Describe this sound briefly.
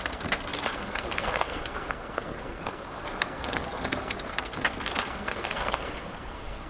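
Small surf waves washing and splashing over granite jetty rocks.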